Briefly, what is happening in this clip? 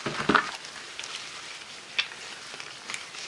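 Gloved hands kneading and pressing a sticky soy-sauce and honey marinade into a raw pork neck: faint wet squelches and sticky clicks at irregular moments.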